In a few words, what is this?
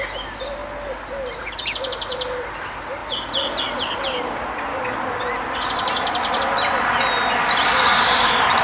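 songbird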